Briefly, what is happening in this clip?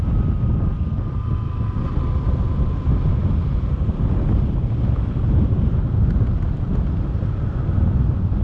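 Steady wind rush buffeting the microphone of a camera on a moving motorcycle.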